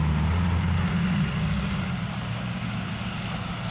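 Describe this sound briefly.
Land Rover Defender 110's 200Tdi four-cylinder turbo-diesel engine pulling under load off-road.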